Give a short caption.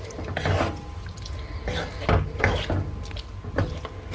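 Wooden spatula stirring a chicken and chickpea curry in a pan, scraping across the pan's bottom with irregular knocks against it.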